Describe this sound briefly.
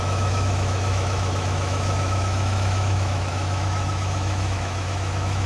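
Honda B16B 1.6-litre DOHC VTEC inline-four idling steadily, heard up close from inside the engine bay: its mechanical sound is a steady low hum under an even haze, with a thin steady high tone running through it.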